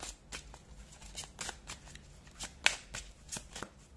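A deck of tarot cards being shuffled by hand: a run of irregular crisp card snaps and slaps, with one louder slap nearly three seconds in.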